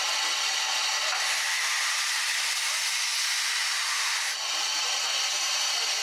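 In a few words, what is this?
hiss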